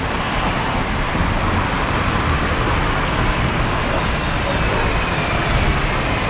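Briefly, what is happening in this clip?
Road traffic with heavy vehicles going by.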